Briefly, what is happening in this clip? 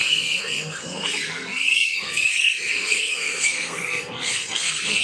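A litter of one-month-old piglets squealing together, a continuous chorus of high, wavering cries, as pigs do when hungry at feeding time.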